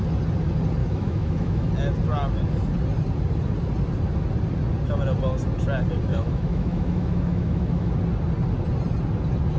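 Heard from inside the cabin, the 2020 Dodge Scat Pack's 6.4-litre HEMI V8 runs with loud tyre and wind noise as a steady low rumble, the car slowing from about 157 mph off a top-speed run. A faint voice comes in briefly about two seconds in and again around five to six seconds.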